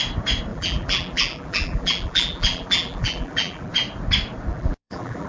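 Caged black francolin giving a fast run of short, sharp squawking calls, about four a second, which stop about two-thirds of the way through; after that only a steady low background noise remains.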